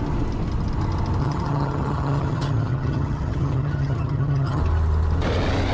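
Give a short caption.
Ford cabover semi-truck's diesel engine pulling on the road.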